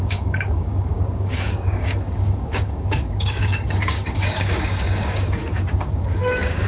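Scattered light clicks and knocks as a telescopic antenna mast, strung with its wire elements and spacers, is handled and set back onto its ground-spike mount. The clicks come over a steady low background rumble.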